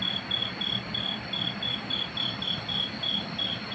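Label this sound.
insect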